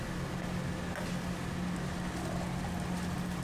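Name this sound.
machine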